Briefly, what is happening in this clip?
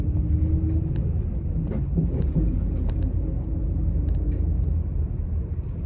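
Interior sound of a city express bus under way.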